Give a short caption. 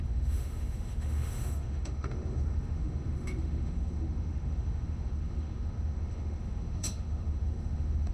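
Paddles scraping ice cream across the pan of a Chef'N Sweet Spot ice cream maker.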